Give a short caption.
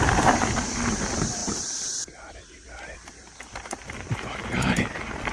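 2022 YT Capra downhill mountain bike ridden fast over dirt and rock: continuous tyre and rattle noise with a steady high hiss.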